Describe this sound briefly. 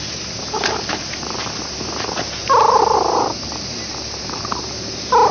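Domestic cat purring while being stroked.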